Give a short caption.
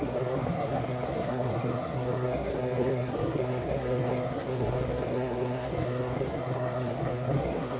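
Steady machinery hum: a low drone with a few faint held tones above it, unchanging throughout.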